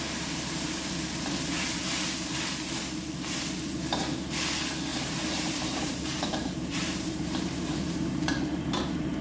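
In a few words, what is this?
frying food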